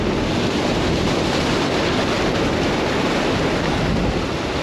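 Ocean surf washing against a rocky shoreline: a steady, even rush of breaking waves.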